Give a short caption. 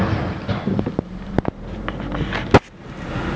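McNeilus rear-loader garbage truck idling while recycling carts are banged against its hopper, with sharp knocks.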